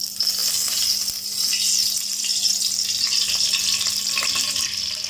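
Cooking oil poured into a hot non-stick kadhai, sizzling steadily as it spreads over the leftover spice residue. The sizzle starts suddenly as the oil hits the pan.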